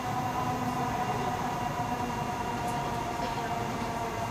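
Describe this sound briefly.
Kawasaki-CRRC Sifang C151C metro train's IGBT-VVVF traction inverter and motors whining in several tones that glide steadily down in pitch over wheel and running noise inside the carriage, as the train slows for the station.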